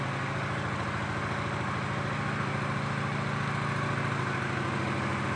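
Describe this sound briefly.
Honda Shadow 750 Phantom's V-twin engine idling steadily, with an even train of firing pulses and no revving.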